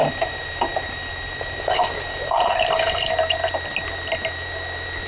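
Steady electrical hum, with a couple of sharp clicks about a quarter-second in and faint scattered taps and drips over it.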